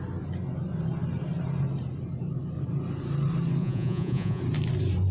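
A steady low engine-like rumble that swells from about two and a half seconds in and is loudest near the end.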